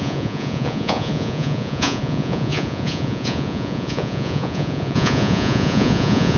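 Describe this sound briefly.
Kitchen clatter.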